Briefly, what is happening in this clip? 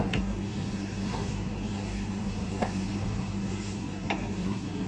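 A knife slicing raw tuna loin on a white cutting board, with a few light taps of the blade on the board, over a steady low hum.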